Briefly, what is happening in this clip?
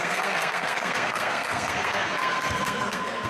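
Basketball game sounds in a reverberant sports hall: the ball bouncing on the court among players' and spectators' shouts and calls.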